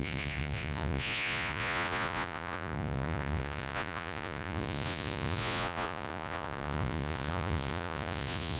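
N700 Shinkansen bullet train pulling into the station alongside the platform. A loud, steady rush of air and wheel noise as its cars sweep past, starting suddenly as the nose reaches the platform.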